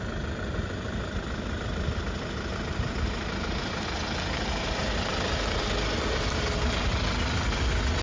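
Hyundai Starex van driving slowly past with its engine running, getting gradually louder as it comes close. The sound cuts off abruptly near the end.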